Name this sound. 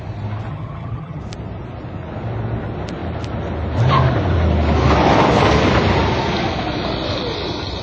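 car tire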